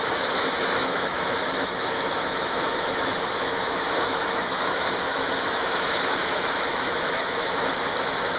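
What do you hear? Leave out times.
Steady, loud rushing noise of an industrial fire venting from the top of a distillation column at a sugarcane ethanol mill, with a faint steady hum underneath.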